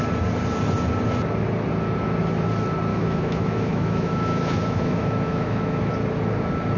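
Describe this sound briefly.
An engine running steadily.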